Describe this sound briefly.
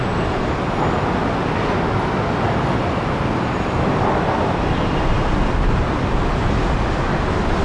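Steady city traffic noise, a continuous wash of passing road vehicles. It grows louder.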